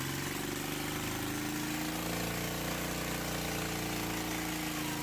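Rebuilt Kubota RT110 single-cylinder diesel engine, bored up to RT155 size, running steadily with an even, unchanging note.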